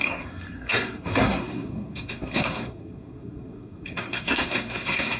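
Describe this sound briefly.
Markers being handled and picked through in a search for another colour.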